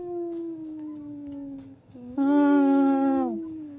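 People's voices singing long, drawn-out "ooo" notes, each sliding slowly down in pitch, with a second voice joining over the first about two seconds in.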